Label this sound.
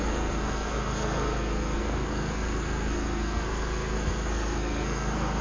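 machinery hum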